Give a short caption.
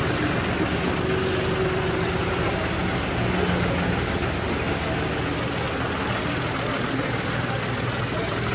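John Deere 5405 tractor's three-cylinder diesel engine running steadily at low revs as the tractor is driven slowly.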